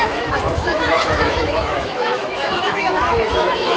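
Indistinct, overlapping voices of players and onlookers calling out around a football pitch, over a low, uneven rumble.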